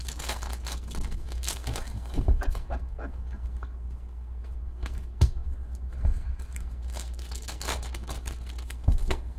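Trading card pack wrapper torn open and crinkled by hand, with the cards handled, in a run of irregular crackles and a few sharp snaps over a steady low hum.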